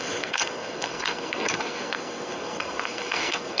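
Small, sharp clicks of dry bone tapping against bone, irregular and about eight in all, as a loose, unfused plate of a white-tailed deer skull is fitted back into place.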